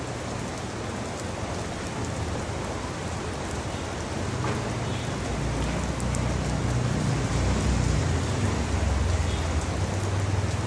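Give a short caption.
Steady rain falling on the leaves of a mango tree, a continuous hiss of drops.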